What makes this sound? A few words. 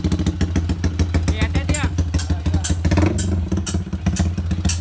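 motorcycle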